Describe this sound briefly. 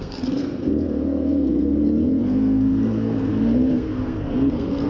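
Gas Gas 350F four-stroke enduro motorcycle engine under load on a sandy trail, revving up and down with the throttle and easing off briefly a few times.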